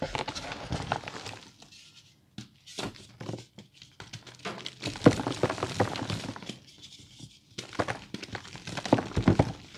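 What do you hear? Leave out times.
Gloved hands squeezing and crumbling reformed gym chalk.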